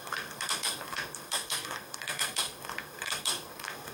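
Hot glue gun worked over a figure covered in dry pasta: a string of irregular light clicks and taps, a few a second, often in little clusters.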